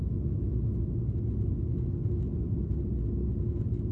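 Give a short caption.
Steady low rumble inside the cabin of a Boeing 777-300ER during climb-out after takeoff: its GE90 turbofan engines and the airflow over the fuselage.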